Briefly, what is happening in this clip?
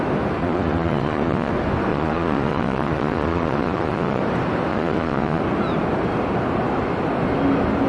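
Steady city ambience of distant traffic heard from a rooftop, an even wash of noise.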